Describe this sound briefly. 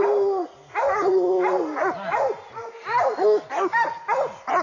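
Bear-hunting hounds baying on a track, mixing long, drawn-out bawls with short chopping barks that keep coming with only brief gaps.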